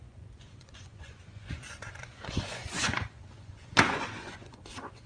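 Pages of a picture book rustling as they are handled and turned, with a sharper papery swish about four seconds in, the loudest of them.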